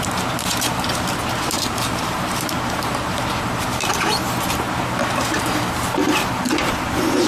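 Light, irregular clicks, taps and rubbing from tape reels being fitted and tape being threaded on a Sony TC-200 reel-to-reel recorder.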